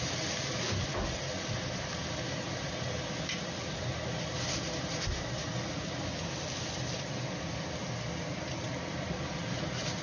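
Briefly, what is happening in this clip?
A fish fillet frying in a pan of hot oil with a splash of water, sizzling and hissing as the water boils off into steam.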